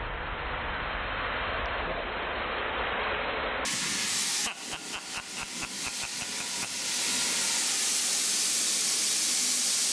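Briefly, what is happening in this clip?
Steady loud hiss of compressed air blowing through a hose into a smoking microwave oven.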